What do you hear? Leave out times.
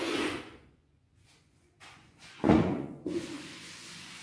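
Chalk scraping across a chalkboard in a series of long strokes as ellipses are drawn and letters written.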